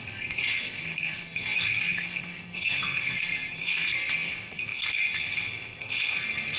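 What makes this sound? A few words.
censer bells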